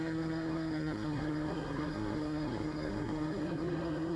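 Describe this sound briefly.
FPV Raptor model plane's electric motor and propeller running at a steady hum, heard from the plane's own camera with wind rushing past.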